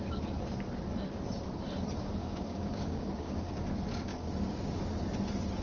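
Tour coach in motion, heard inside the cabin: a steady low engine and road drone with occasional light rattles.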